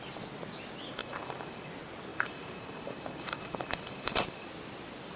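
Short, high-pitched chirping in bursts of a fraction of a second, repeating every half second to a second, from small wildlife. A sharp click a little after three and a half seconds in is the loudest sound, and another click comes at the very end.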